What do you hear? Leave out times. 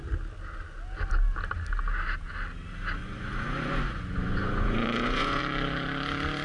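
Rally car engine revving as the car approaches and passes.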